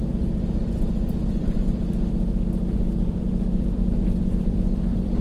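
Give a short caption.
Interior sound of a KiHa 182-500 diesel railcar, its DML30HSJ direct-injection 12-cylinder diesel under the floor, over steady rail running noise.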